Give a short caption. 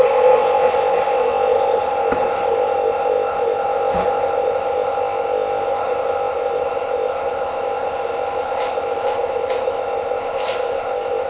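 CNC router running Z-axis zero setting with a touch plate.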